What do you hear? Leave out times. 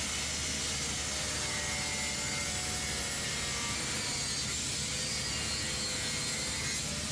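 Angle grinder with a cut-off wheel cutting through a steel tube, its motor pitch sagging and recovering as the wheel bites.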